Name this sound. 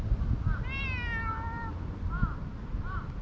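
cat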